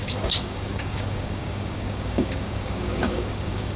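A few light clicks and soft rustles of clothing being handled and laid down, the sharpest two about half a second in, over a faint steady background.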